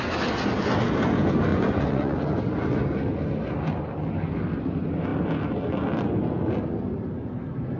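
Jet engine of a Suryakiran team BAE Hawk Mk132 trainer passing overhead, a loud rushing noise whose pitch drops at the start and which fades steadily as the aircraft moves away.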